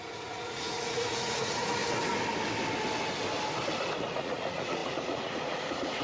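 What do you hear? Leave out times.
Electric-hauled freight container train passing close by at speed.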